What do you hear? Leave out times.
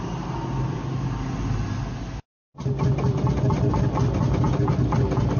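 A green John Deere tractor's diesel engine running as it drives past along the street. After a brief cut, a vintage tractor's engine runs close by, louder, with a fast, even pulsing beat.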